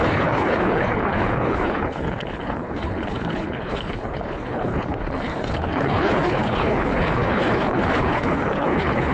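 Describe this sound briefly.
Loud, steady wind rush over the microphone of an 808 keychain camera mounted on the tail of a small RC foam plane in flight.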